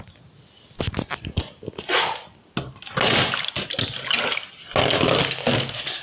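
A partly filled plastic water bottle being handled: crinkling plastic and sloshing water, with a few sharp clicks and taps. Denser rustling handling noise from about three seconds in.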